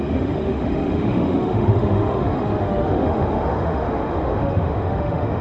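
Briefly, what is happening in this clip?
A tram running through the station.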